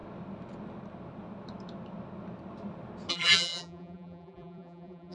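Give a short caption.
Spoon clinking and scraping against a china plate and metal pan as rendang sauce is spooned over beef.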